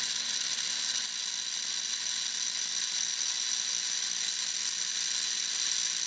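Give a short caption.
Lionel cattle car and corral stockyard set switched on: the corral's electric vibrator mechanism buzzes with a steady metallic rattle as it shakes the rubber cattle along, over a low electrical hum.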